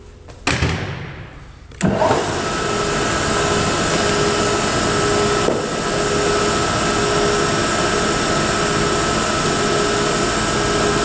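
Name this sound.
milling machine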